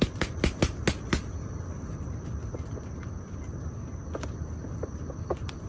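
Red junglefowl rooster flapping its wings: a quick run of about seven sharp wing claps in the first second and a half. A steady high insect hum runs beneath.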